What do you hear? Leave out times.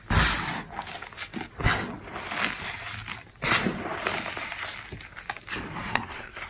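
Hands squeezing and crumbling a heap of powdered gym chalk: soft, irregular crunching and crackling.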